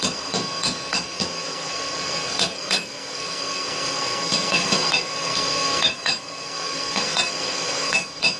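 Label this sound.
hammer and anvil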